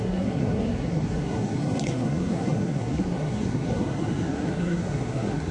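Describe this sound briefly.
Steady low rumble of a jet airliner's turbofan engines and airflow, heard from inside the cabin during the descent to landing.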